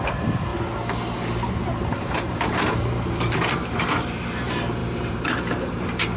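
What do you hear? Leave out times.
JCB 3DX backhoe loader's diesel engine running steadily under hydraulic load as the backhoe digs and dumps soil, with scattered clanks and knocks from the bucket and arm.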